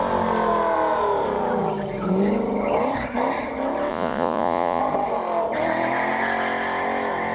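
Chevrolet S-10 pickup fitted with a Black Widow aftermarket exhaust, driven hard through an autocross run: the engine revs up and down repeatedly, its note dropping about one and a half seconds in and climbing again, with tire squeal.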